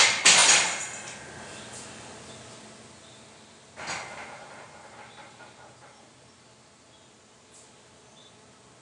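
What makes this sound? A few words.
barbell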